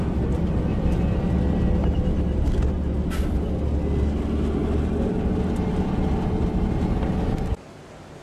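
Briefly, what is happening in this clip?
Steady low rumble of a moving vehicle heard from inside its cabin, with indistinct chatter of passengers.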